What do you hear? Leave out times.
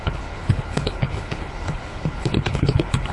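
Typing on a computer keyboard: faint, irregular key clicks in short runs with pauses, over a faint steady hum.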